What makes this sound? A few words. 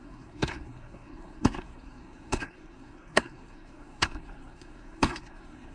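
chopping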